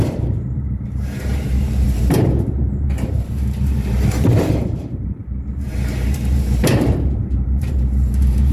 Sound effects > Objects / House appliances
DOORAppl-Samsung Galaxy Smartphone, CU Grill, Open, Close Nicholas Judy TDC
A grill door opening and closing.
close, door, foley, grill, Phone-recording